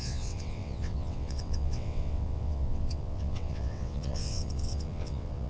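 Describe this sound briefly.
Spinning reel's drag buzzing out line in several short bursts as a hooked fish pulls against light line, with scattered clicks from the reel between them as it is cranked.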